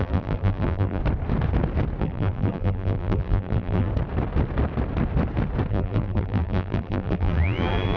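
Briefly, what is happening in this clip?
Small electric RC model plane in flight, heard from a camera on its nose: the spinning propeller gives a rapid, even fluttering on the microphone.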